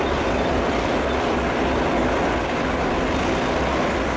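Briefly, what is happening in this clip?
Heavy diesel engines of crawler bulldozers and a wheel tractor-scraper running hard under load while the dozers push-load the scraper: a steady, loud mechanical rumble.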